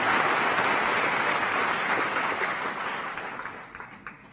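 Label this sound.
audience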